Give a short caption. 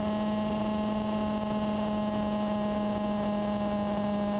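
Honda CB400 Super Bol d'Or's inline-four engine running at steady cruising revs.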